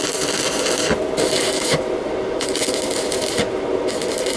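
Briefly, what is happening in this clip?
Stick (MMA) welding arc crackling and sizzling on steel in several runs, breaking off and restarting a few times.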